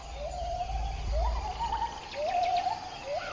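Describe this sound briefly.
Tropical rainforest soundscape fading in and growing louder.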